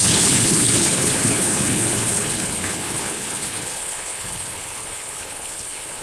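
Raw cornflour-and-spice-coated potato fries sizzling in hot ghee in a kadai just after being dropped in. The sizzle is loud at first and fades steadily as the first rush of moisture boils off.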